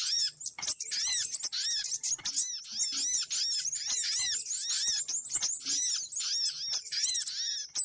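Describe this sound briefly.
Busy sogok ontong lure-call recording: many small birds chirping and twittering at once in rapid, high, sweeping notes without pause.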